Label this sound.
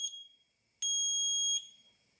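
smoke detector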